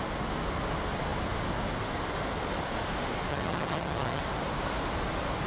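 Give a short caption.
Heavy rain pouring steadily, an even hiss.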